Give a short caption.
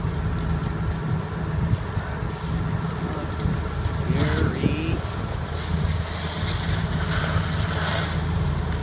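Fire engine's engine running steadily to drive its hose pump: a constant low drone, with wind rumbling on the microphone and faint distant voices now and then.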